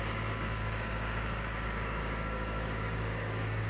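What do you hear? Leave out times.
Caterpillar AP300 asphalt paver's diesel engine idling steadily, with a low hum that swells a little now and then.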